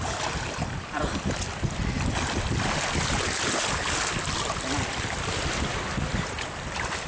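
Wind rumbling on the microphone, over river water lapping and splashing around a person swimming close by.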